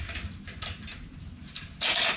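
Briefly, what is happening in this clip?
Irregular clicks, clatters and rustles of metal studs and clips being handled and fitted on a plastic mesh truck grille.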